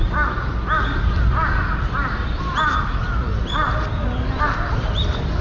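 A crow cawing repeatedly: a series of about eight short caws, each rising and falling in pitch, over a low steady background rumble.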